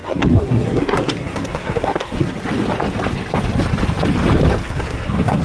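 Wind buffeting the microphone in uneven gusts, with scattered sharp clicks and crunches throughout.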